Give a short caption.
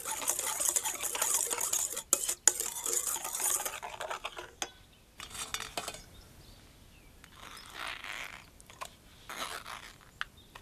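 Wire whisk beating a milky batter in a bowl.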